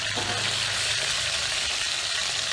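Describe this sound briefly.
Whole fish sizzling loudly in a hot aluminium pot over a fire.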